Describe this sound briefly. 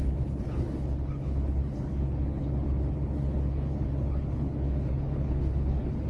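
Engine and tyre noise of a vehicle cruising at highway speed, a steady low drone heard from inside the cab.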